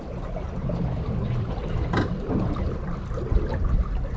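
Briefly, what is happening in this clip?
Steady wind rumble on the microphone with water lapping around a small aluminium boat, and a few faint clicks.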